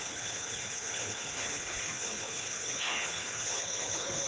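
Steady hiss of lit gas-stove burners under a tawa and a steel pot, with one sharp clink of a metal utensil against the cookware about three seconds in.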